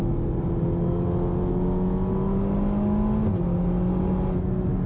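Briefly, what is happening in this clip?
Ferrari GTC4Lusso T's 3.9-litre twin-turbo V8 pulling under acceleration, heard from inside the cabin.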